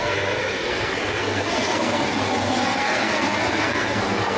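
Lake State Railway freight train passing: the diesel locomotives' steady engine hum under the rumble of wheels on rail, which swells to its loudest about two to three seconds in as the locomotives and first cars go by.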